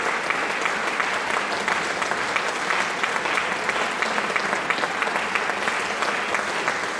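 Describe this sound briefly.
Audience applauding, a dense, even clapping that holds steady without a break.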